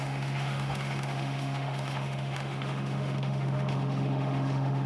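Steady low machine hum with a continuous hiss behind it.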